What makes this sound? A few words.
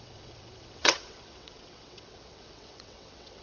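scope mount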